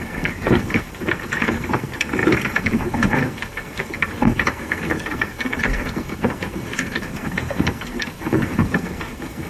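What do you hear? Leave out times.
Underwater crackling and irregular clicking, heard muffled through a GoPro's waterproof housing, over a dull low rumble of water.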